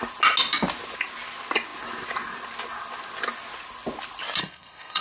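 A man chewing a mouthful of ham and bean stew close to the microphone: irregular wet mouth clicks and smacks, with a faint steady hum behind them.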